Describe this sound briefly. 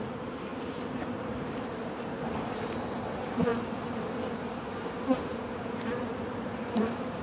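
A honeybee swarm buzzing steadily in an open hive box, a dense even hum. A few short knocks come from the wooden hive frames being handled.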